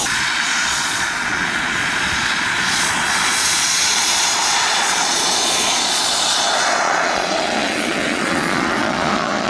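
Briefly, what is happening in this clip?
Small model jet turbine on a large radio-controlled scale glider, running with a steady rushing whine as the model flies.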